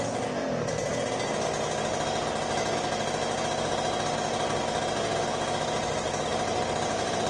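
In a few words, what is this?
motorcycle engine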